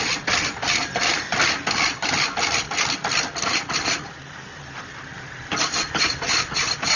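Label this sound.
wood rasping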